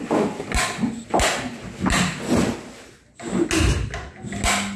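About five sharp clicks and knocks at uneven intervals, the sound of things being handled and switched.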